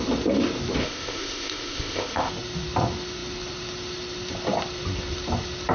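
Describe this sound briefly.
Sliced carrots sizzling quietly in a frying pan on the stove, under a steady low hum.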